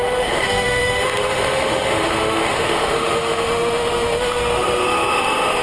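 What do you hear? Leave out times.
Small moped engine running under way at a steady speed.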